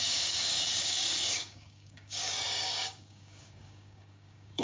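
Kitchen tap running into a saucepan of cut potatoes in a stainless steel sink, then shut off about one and a half seconds in. A second short run follows about a second later, and a sharp knock comes near the end.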